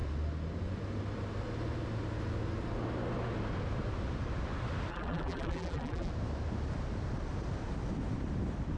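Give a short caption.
Car engine heard from inside the car, idling low and steady while stopped.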